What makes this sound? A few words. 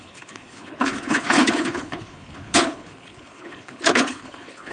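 camper fittings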